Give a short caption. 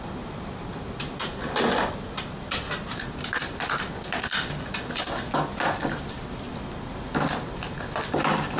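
A red fox eating.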